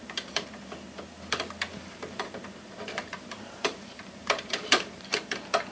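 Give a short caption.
Irregular clicks, taps and light knocks of metal and plastic as a hard drive is handled and fitted into a desktop PC's metal drive cage.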